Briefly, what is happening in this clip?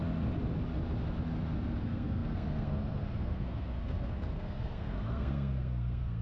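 BMW R 1300 GS boxer-twin engine under way, its pitch rising and falling again and again as the rider accelerates, shifts and slows. A steady rush of wind and road noise runs beneath it.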